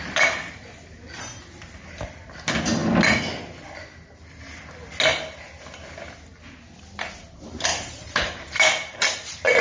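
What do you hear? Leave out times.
Small stainless-steel pot knocking and clanking against a stone tile floor and a plastic baby walker.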